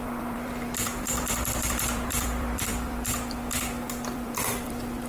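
Computer keyboard keys tapped about a dozen times in an uneven run, starting about a second in: short sharp clicks of keys stepping through an on-screen menu.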